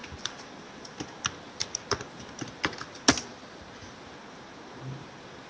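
Computer keyboard typing: a run of separate keystrokes over about three and a half seconds, the last one the loudest.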